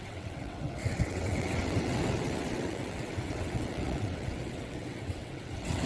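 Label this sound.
ocean waves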